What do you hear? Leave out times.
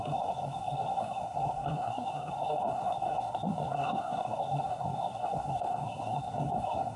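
Muffled underwater sound picked up by an Insta360 X3 camera resting on the sea floor.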